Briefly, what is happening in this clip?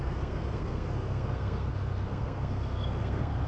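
Honda Beat scooter being ridden through traffic: its single-cylinder engine runs steadily under road noise, a constant low rumble with no sudden events.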